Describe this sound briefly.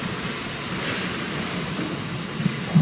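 Microphone handling noise: knocks and bumps as a handheld microphone is worked loose from its stand.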